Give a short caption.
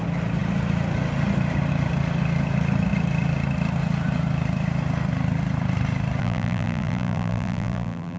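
John Deere two-stage snowblower running on its Princess Auto replacement gas engine while it blows through deep snow. The engine runs steadily.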